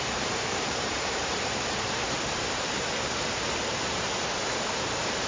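A waterfall: falling water rushing in a steady, unbroken hiss.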